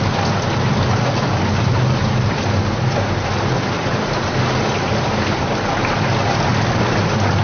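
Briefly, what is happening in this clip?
Heavy rain falling steadily, a dense even hiss with the patter of countless drops hitting the ground.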